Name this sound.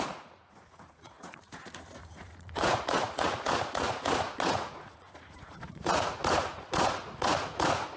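pistol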